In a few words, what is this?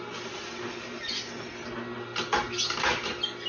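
juicer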